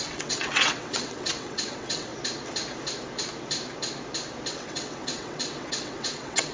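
Rapid, even ticking, about four sharp ticks a second, with a brief rustle about half a second in.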